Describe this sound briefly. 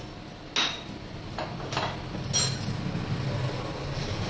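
Metal kitchenware clinking and knocking as a pressure cooker and utensils are handled.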